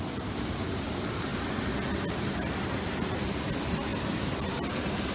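Steady rushing noise with no pitch or rhythm, even from low to high.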